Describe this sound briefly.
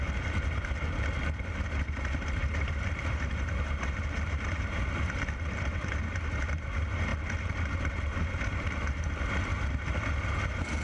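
A 360 sprint car's V8 engine running steadily on track, heard from a camera mounted in the cockpit, over a heavy low rumble.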